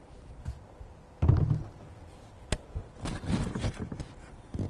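Handling sounds of a Diana AR8 break-barrel air rifle being closed and settled onto a bench shooting rest. There is a dull thump about one and a half seconds in, a single sharp click a little later, then small knocks and the rustle of clothing as the shooter gets into position.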